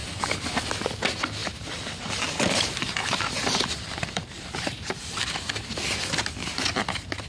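Small cardboard product box being opened by hand: its flaps and the card packaging inside scraping, rustling and tapping in an irregular string of short clicks, with sharper knocks about a second in and near two and a half seconds in.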